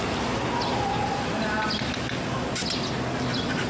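Siberian huskies whining faintly at a cage gate, with a few short high whines and several sharp clicks about two to three seconds in.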